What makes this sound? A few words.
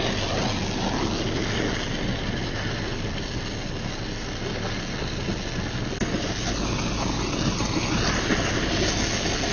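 welding torch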